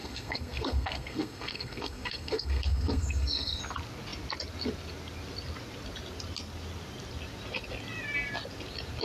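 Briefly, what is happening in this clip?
Someone eating a spoonful of rice with stir-fried napa cabbage: a metal spoon clinks and scrapes on a ceramic plate among quiet, irregular chewing sounds.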